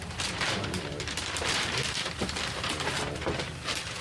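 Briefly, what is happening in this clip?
Indistinct, low voices talking in a small meeting room.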